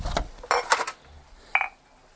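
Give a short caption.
Washing-up clatter.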